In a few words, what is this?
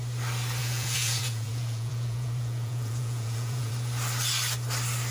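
water spray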